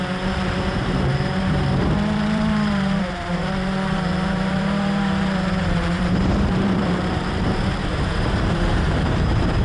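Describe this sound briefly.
A small camera drone's motors and propellers buzzing, with wind rumble on the onboard microphone.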